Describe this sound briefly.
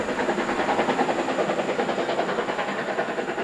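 A steam-hauled passenger train running past on the rails.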